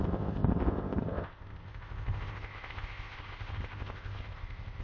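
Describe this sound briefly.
Wind buffeting the camera microphone during a tandem skydive descent: a steady low rumble.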